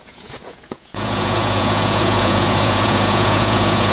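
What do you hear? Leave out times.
Scattered light clicks and knocks of hands working the latch of an aluminium drill case.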